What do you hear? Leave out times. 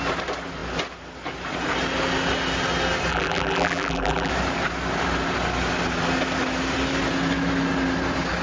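Volvo crawler excavator's diesel engine running steadily under working load as the machine swings and digs, with brush and wood debris crunching.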